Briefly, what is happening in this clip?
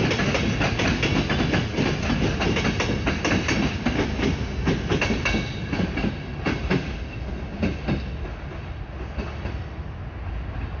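A train passing close by.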